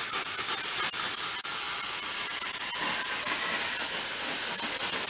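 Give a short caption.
Hand-held plasma cutter hissing steadily as it cuts through a steel mixing bowl.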